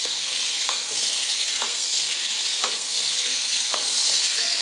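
Chicken pieces sizzling in hot oil in a wok as they are fried until crisp, with a metal ladle stirring and knocking against the wok about once a second.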